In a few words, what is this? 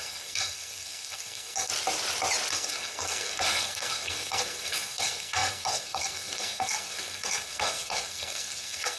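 stirring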